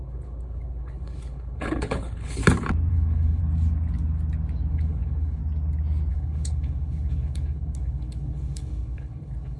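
A feral tabby cat eating wet food from a plate, with small wet chewing and licking clicks throughout. A loud clattering knock comes about one and a half to two and a half seconds in, followed by a steady low hum that stops near the end.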